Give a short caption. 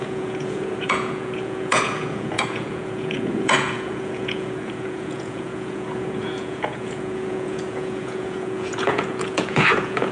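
A spoon scraping and clinking against a bowl while eating.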